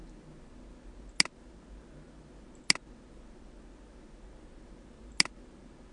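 Three sharp computer mouse clicks, spaced about a second and a half and then two and a half seconds apart, over a faint low hum.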